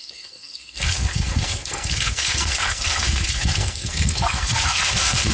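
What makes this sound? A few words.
water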